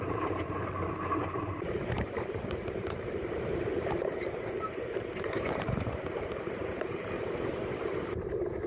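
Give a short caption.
Wind rushing over the microphone of a camera on a moving bicycle, mixed with road and traffic noise, with a few sharp clicks. The noise changes abruptly several times where the footage is cut.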